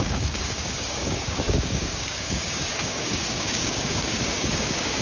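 Heavy rain pouring down in a severe thunderstorm, a steady hiss, with a couple of sharp thumps at the start and another about two seconds in.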